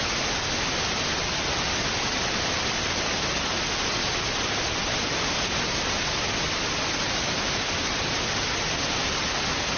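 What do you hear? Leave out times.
Steady white noise played as a sleep aid for a baby: an even, bright hiss that does not change.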